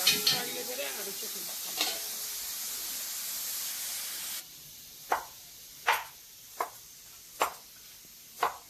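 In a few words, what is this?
frying food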